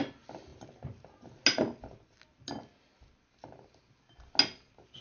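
Metal fork stirring and mashing turkey mince with breadcrumbs in a glass bowl: soft squelchy scraping with several sharp clinks of the fork against the glass.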